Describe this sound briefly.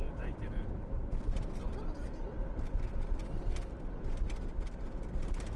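Camper van cab noise while driving: a steady engine and road rumble.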